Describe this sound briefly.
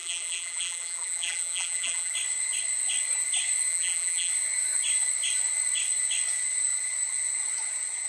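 Small birds chirping in quick runs of short repeated notes over a steady, high-pitched insect drone.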